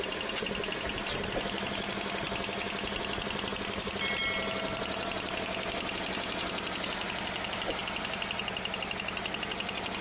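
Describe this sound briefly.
10 HP piston air compressor running steadily after a cylinder-head service, with a low hum under it. One head had not been drawing air and the compressor was making too little air; its sound has changed now that it draws properly.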